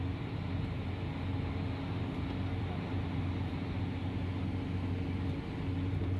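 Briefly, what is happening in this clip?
Steady engine and road noise heard from inside the cabin of a moving vehicle, a low even hum with no sudden events.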